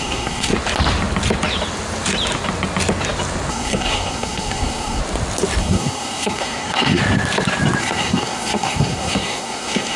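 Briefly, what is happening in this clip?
Chef's knife slicing bell peppers on a wooden cutting board.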